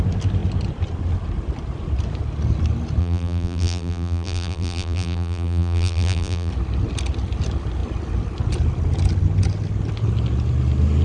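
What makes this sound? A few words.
wind noise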